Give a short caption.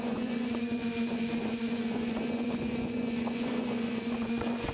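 A TBS Discovery quadcopter's brushless motors and propellers whining at a steady pitch as it hovers, heard from the camera on its frame.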